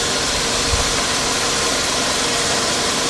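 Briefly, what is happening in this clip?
Car engine idling steadily under a steady hiss, slowly getting a little louder.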